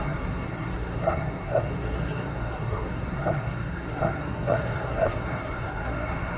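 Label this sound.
dog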